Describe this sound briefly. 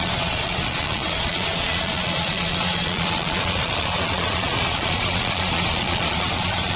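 Assembled bandsaw mill running steadily: a continuous machine drone from its drive, with the band blade sawing through a salam wood beam.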